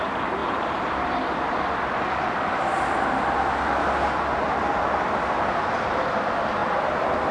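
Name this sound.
jet engine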